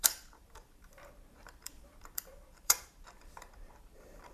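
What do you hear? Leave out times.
Scattered light clicks and taps of small metal parts handled by hand: screws being pushed through aluminum beams and a drilled aluminum rod to test the hole alignment.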